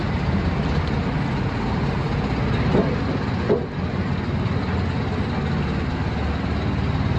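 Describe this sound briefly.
Engine of an off-road buggy running steadily as it drives, heard from the seat.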